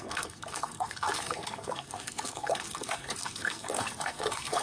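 Water sloshing and splashing in quick, irregular strokes as a hand swishes a muddy plastic toy animal through a basin of water to wash it.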